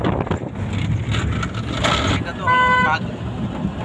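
A van driving on a rough road: steady engine and road rumble heard from inside, with one short horn blast about two and a half seconds in.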